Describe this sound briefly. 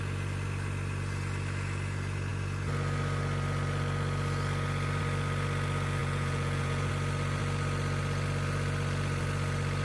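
Tractor's diesel engine running steadily at constant speed, driving a centrifugal water pump through its PTO shaft.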